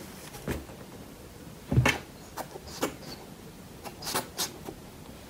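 Kitten's paws tapping and scrabbling at a cardboard box, as scattered light taps with one louder thump about one and a half seconds in.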